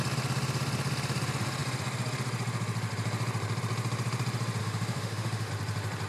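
Motorcycle engine running at a steady idle, an even rapid pulse with no revving.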